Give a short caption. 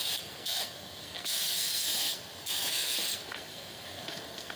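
Aerosol brake cleaner hissing from the can onto brake shoes to clear grease off them: one long burst, three short spurts.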